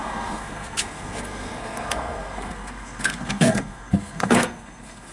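Wooden boards of a homemade plywood chip box knocking and bumping as its door is swung shut, with rustling handling noise first and then a quick run of sharp wooden knocks in the second half, the loudest near the end.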